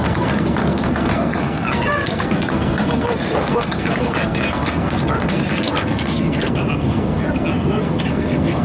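Many passengers talking and exclaiming at once inside a jet airliner's cabin, over the steady rumble of the engines and air, with scattered sharp clicks or claps through the babble.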